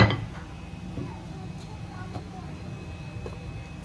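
A wooden rolling pin working puri dough on a marble rolling board. There is one short sharp sound just after the start, then quiet handling over a low steady hum.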